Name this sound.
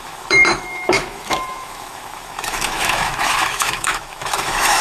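scallop shells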